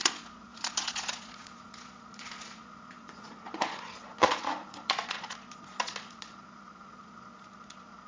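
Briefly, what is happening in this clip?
Foil and plastic seasoning sachets crinkling and rustling as they are handled and lifted out of a paper instant-noodle bowl.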